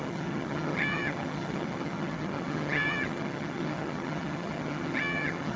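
Recorded house crow call played back: three short, nasal calls about two seconds apart, each rising then falling in pitch. It is an unusual call, one that listeners may doubt is a crow's.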